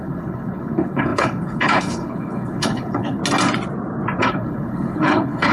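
A metal tube pushed through a wooden support block and a bolted wooden slider block fitted onto it: a string of short knocks and scrapes of wood and metal, about one a second, the loudest near the end.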